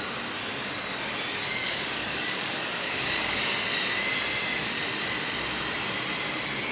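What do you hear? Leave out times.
Small electric motors and propellers of an ultra-light indoor RC model airliner whining, the pitch wavering up and down as the plane flies its circuits, over steady hall noise.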